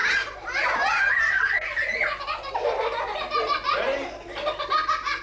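Several young children laughing and squealing in high voices, with a long excited squeal about half a second in.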